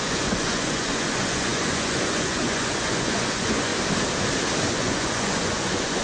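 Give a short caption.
Whitewater rapids rushing loudly and steadily around a kayak, with a deep rumble under the hiss for most of the run.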